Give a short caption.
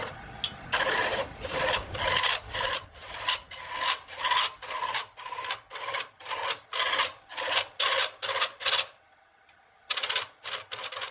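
A turning gouge cuts a spinning wooden spindle on a lathe, throwing shavings.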